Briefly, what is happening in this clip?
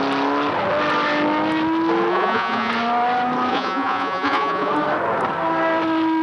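High-revving racing car engines.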